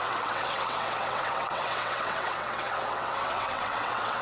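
Shallow sea water washing around a boat's hull and the submerged trailer, with a tractor engine running steadily in the background; the engine's low hum shifts in pitch about three-quarters of the way through.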